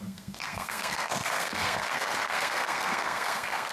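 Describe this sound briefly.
Audience applauding.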